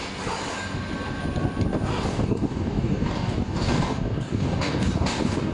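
Loud workshop din: a steady rumble with frequent clicks and metallic clatter.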